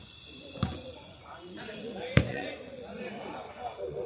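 Two sharp thuds of a football being kicked on an artificial-turf pitch, about a second in and again, louder, past the two-second mark.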